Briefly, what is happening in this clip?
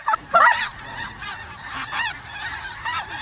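A large flock of snow geese calling overhead.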